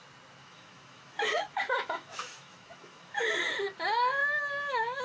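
Women laughing and giggling in short bursts, then one long, wavering, drawn-out vocal cry near the end, a nervous, laughing whine.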